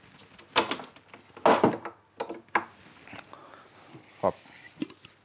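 Plastic knocks and clatters as an electric blender's base and jar are handled and set down on a stone countertop, a few separate knocks spread irregularly.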